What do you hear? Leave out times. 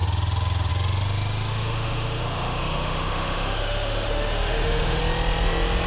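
Sport motorcycle engine running as it is ridden slowly.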